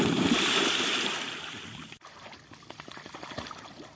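Australian Cattle Dogs splashing through lake water: a loud churning splash right at the start that fades away over a couple of seconds, followed by lighter sloshing and small water ticks.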